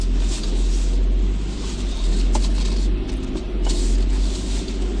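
Low, steady rumble of a small car's engine heard from inside the cabin as the car creeps into a tight parking space, with a few faint clicks.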